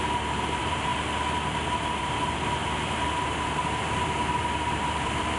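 Steady in-flight cockpit noise of a two-seat Pitts biplane: engine and propeller running with rushing airflow, and a steady high-pitched tone throughout.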